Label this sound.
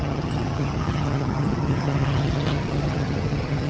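engine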